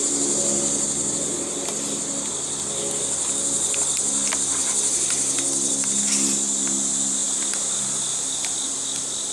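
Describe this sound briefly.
Insect chorus singing steadily on a high note.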